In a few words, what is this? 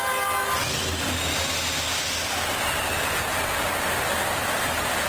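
truck horn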